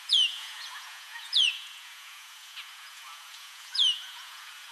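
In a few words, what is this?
starling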